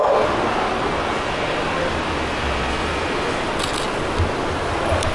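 Camera shutters clicking a few times, about three and a half seconds in and again near the end, over steady street noise with a low rumble.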